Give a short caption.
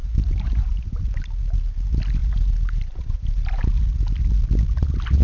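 Paddling a kayak on a calm river: faint drips and small splashes of water off the paddle.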